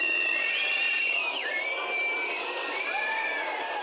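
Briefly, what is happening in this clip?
A loud protest crowd shouting and whistling.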